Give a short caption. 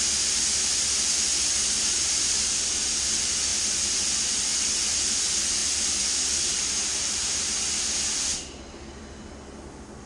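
Compressed air blowing from a hand-held air-line nozzle or spray gun: a few short blasts.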